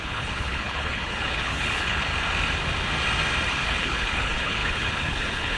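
Steady wind and road rush on a bicycle-mounted action camera, with city traffic running on the street alongside; a little louder near the end.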